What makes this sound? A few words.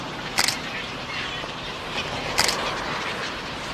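camera shutter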